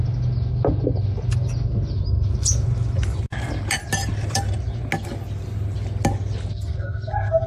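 Chopsticks and a ladle clinking against ceramic bowls and a clay pot during a meal: a scattering of sharp clicks, roughly one a second, over a steady low hum.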